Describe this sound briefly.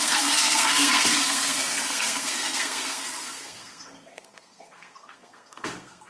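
Commercial flushometer flush valves flushing.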